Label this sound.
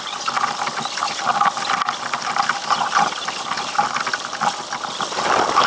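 water and wind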